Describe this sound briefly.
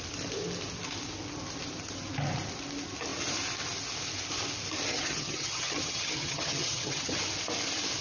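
Wooden spoon stirring and scraping cooked rice into grated coconut tempering in a hot metal kadai, over a steady sizzling hiss.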